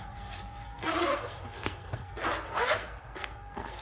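Zipper on a Cordura binder case being unzipped in two pulls, one about a second in and another near three seconds.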